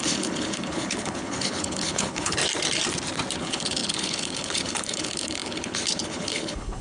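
Mostly near silence, with faint metal clicks and scraping as a hex key turns bolts into a motorcycle's footpeg bracket, a few clicks bunched about two and a half seconds in.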